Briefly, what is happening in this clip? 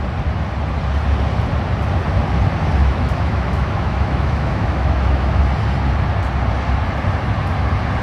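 Steady rumble and hiss of a small panda-shaped ride-on car rolling slowly over brick paving.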